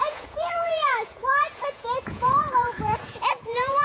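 A young child's high-pitched voice calling out in a string of short cries that rise and fall in pitch, without clear words.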